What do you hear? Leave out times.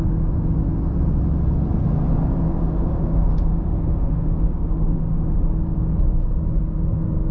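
A car driving at steady speed, a continuous rumble of tyre and road noise with a low, even engine drone.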